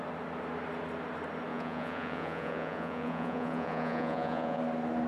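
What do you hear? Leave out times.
Steady drone of a distant engine.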